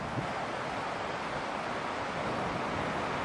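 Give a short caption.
Ocean surf breaking, a steady rush of whitewater.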